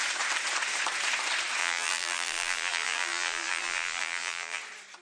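Canned audience applause: steady, dense clapping that tails off and stops abruptly at the end.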